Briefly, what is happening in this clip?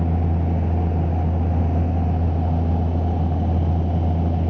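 Float plane's engines and propellers droning steadily in flight, heard inside the passenger cabin: a loud, even low hum with a haze of rushing noise over it.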